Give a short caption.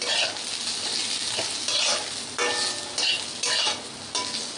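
Potato sticks sizzling in oil in a steel kadai while a metal spatula scrapes and turns them.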